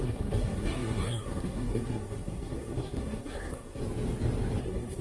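A cat meowing twice: a longer, falling meow about a second in and a shorter one about three and a half seconds in.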